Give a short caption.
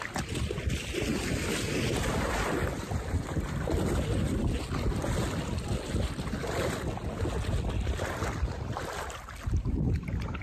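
Rushing noise of wind buffeting a phone's microphone, mixed with water sloshing around waders standing in a river.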